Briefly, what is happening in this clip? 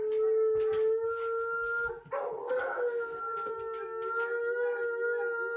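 Dogs howling in long, steady held notes.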